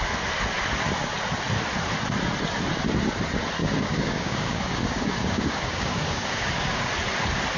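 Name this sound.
stream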